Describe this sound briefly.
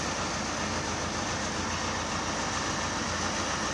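Road-sweeper tractor standing with its engine running, a steady chugging drone under an even hiss that does not change.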